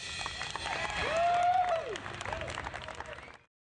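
Audience applause, many hands clapping, with a long cheer rising and falling about one and a half seconds in; the sound cuts off suddenly near the end.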